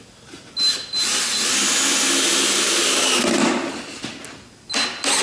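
Power drill driving a drywall screw into a glued wooden box joint, its motor running steadily for about two and a half seconds and ending in a loud knock. A few sharp clicks and knocks follow near the end.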